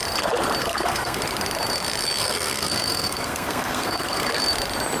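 Spinning reel being cranked in quick, soft clicks while a hooked trout is played on the line, over the steady hiss of the stream.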